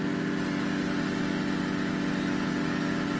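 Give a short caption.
Petrol-engined inflator fan running steadily, blowing cold air into a hot air balloon envelope during cold inflation.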